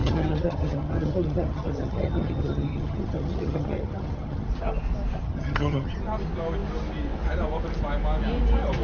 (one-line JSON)
{"description": "Italian guy in front of his shop", "latitude": "53.56", "longitude": "9.96", "altitude": "18", "timezone": "Europe/Berlin"}